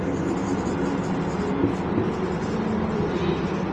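Steady background rumble and hum, with a marker writing on a whiteboard; the writing is faintly heard a little after three seconds in.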